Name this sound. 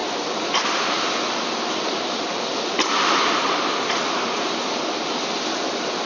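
rain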